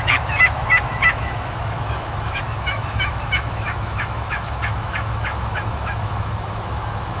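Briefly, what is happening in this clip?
Wild turkeys calling.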